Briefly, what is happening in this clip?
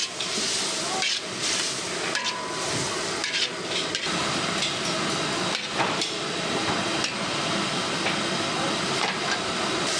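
Pad thai noodles sizzling as they are stir-fried, with a metal spatula scraping and clanking against the pan many times at an uneven pace.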